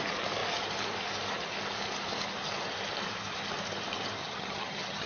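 Macaroni, vegetables and chicken chunks sizzling steadily in oil in a wok, stirred with a silicone spatula, with a few faint scrapes and taps.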